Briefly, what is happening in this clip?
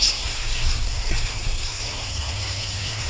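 Steady ambience like a flowing stream, a rushing hiss with a low rumble underneath and a few faint high ticks.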